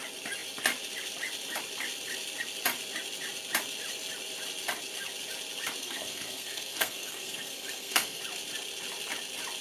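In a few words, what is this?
servo motor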